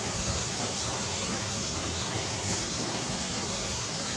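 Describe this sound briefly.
A steady, even rushing hiss of outdoor background noise with no distinct sounds in it.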